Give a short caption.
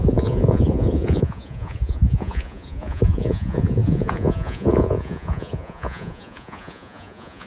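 Footsteps of a person walking on a paved road, with low gusts of wind buffeting the microphone.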